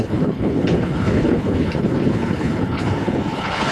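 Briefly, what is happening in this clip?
Massey-Harris Pony tractor's small four-cylinder Continental petrol engine running steadily as the tractor drives along towing a plough.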